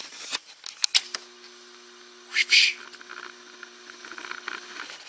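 An arrow is shot from a handmade Osage-and-bamboo bow at a 3D deer target. A few light clicks of arrow handling come first, then a short sharp burst about two and a half seconds in as the arrow is loosed and strikes. A steady low hum runs under it from about one and a half seconds in until past five.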